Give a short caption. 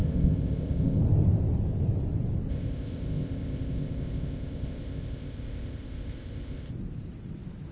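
Thunder rumbling low and continuously in a rainstorm.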